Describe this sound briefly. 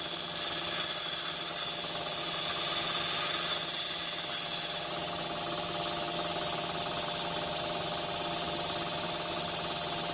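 Myford ML7 lathe running steadily, turning a diamond lapping cup wheel, with a carbide-tipped lathe tool held against the wheel face.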